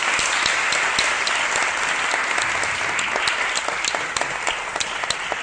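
Audience applauding: many hands clapping steadily, easing slightly near the end.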